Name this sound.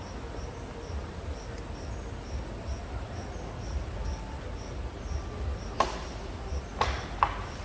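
insect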